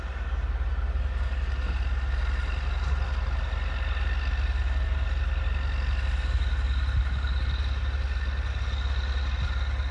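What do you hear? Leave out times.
Steady drone of distant Massey Ferguson tractors' diesel engines working a field, under a continuous low rumble of wind on the microphone.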